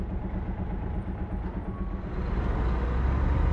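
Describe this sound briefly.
Hino Profia semi-tractor's diesel engine running as the truck drives along with a flatbed trailer, together with road noise.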